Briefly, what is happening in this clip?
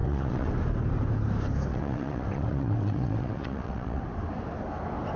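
City street traffic.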